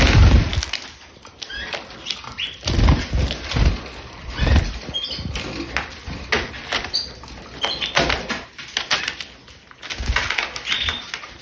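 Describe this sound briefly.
Red factor canaries moving about a cage floor.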